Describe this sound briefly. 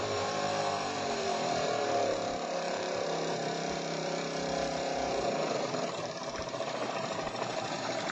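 Jensen 25 toy steam engine running at speed: a steady mechanical whir with a hiss.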